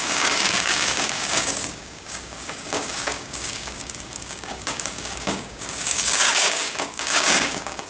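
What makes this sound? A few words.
bubble wrap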